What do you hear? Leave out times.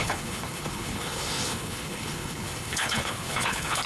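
Noodles boiling in a shallow pan of water, a steady bubbling hiss. Over it come sharp clicks and taps of utensils against the pan, singly and in short clusters, as the noodles are stirred.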